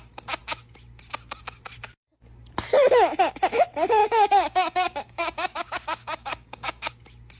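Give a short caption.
A baby laughing.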